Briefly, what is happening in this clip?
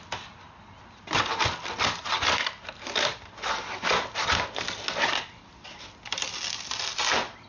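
Hammer striking a flat pry bar driven in under the wooden panels of an old cedar chest.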